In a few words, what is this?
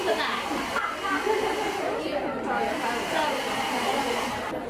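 hair dryer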